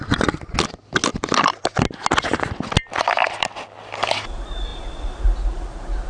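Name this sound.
snow crunching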